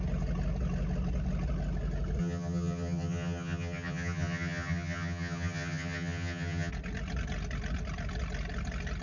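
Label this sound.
marine engine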